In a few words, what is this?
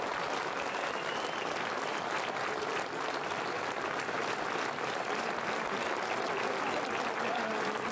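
audience applause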